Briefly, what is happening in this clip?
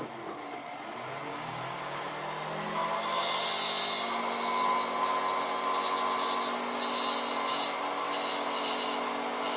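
Small drill press motor running, spinning a wax burr that mills a straight-sided stone seat into a block of green carving wax, with stretches of hissy cutting noise as the burr bites into the wax.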